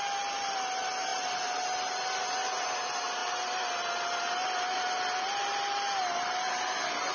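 DeWalt cordless chainsaw with a 16-inch (40 cm) bar spinning up and cutting through a log. Its electric motor gives a steady whine, and the chain rasps through the wood. The pitch sags a little under load, and the saw cuts off abruptly near the end.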